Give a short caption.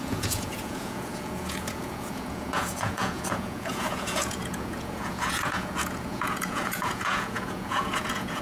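Irregular clicks and taps of a Xiaomi Pocophone F1's plastic middle frame and small tools being handled and pressed into place during reassembly, over a steady low hum.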